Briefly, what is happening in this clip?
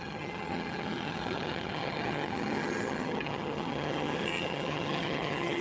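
Busy street traffic: a bus, motorcycles and cars passing, with short horn toots now and then.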